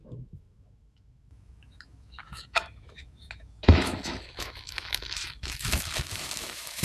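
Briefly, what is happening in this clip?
Scattered soft clicks and knocks of kitchen handling, with dull thumps as cooked rice is scooped from a rice cooker's inner pot with a plastic paddle.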